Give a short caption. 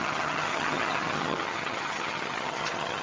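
Tractor diesel engine running steadily under load while its rear-mounted Niplo Cyber wing harrow churns through the mud and water of a flooded rice paddy.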